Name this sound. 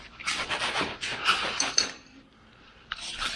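breathing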